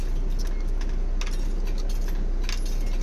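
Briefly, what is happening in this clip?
City bus running, heard from inside the cabin as a steady low engine and road rumble.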